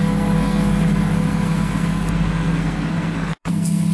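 Microwave oven running: a steady electrical hum with fan noise, broken by a brief dropout about three and a half seconds in.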